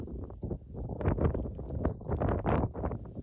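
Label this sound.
wind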